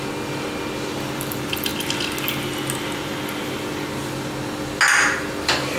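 Coconut oil poured from a cup into a hot clay chatti, with a few faint crackles after. About four and a half seconds in, a loud clatter of kitchenware, then a smaller knock.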